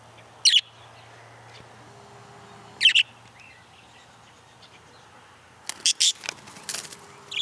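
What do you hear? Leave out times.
Budgerigars giving short, loud, high-pitched contact chirps.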